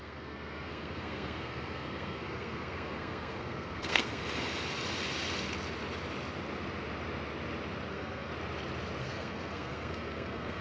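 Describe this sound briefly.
Steady low rumble of a ship's engines with churning, rushing water and wind on the microphone.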